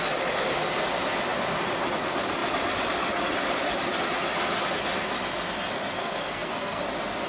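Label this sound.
freight train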